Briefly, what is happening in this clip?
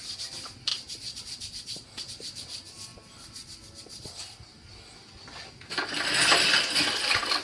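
Chalk-covered hands rubbing and slapping together in quick, even strokes.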